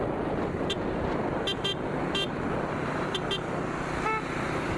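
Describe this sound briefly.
Several short horn toots over steady wind rush and engine noise from a moving motorcycle.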